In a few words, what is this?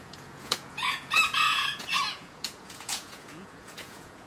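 rooster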